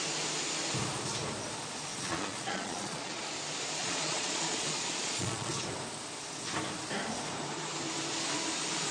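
Cup water filling machine running: a steady mechanical clatter with a low thump about every four and a half seconds and a long hiss between the thumps.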